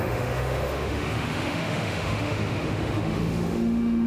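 Ferrari sports car engines running at low revs in slow traffic, a steady low drone under tyre and street noise, with one engine note growing louder near the end.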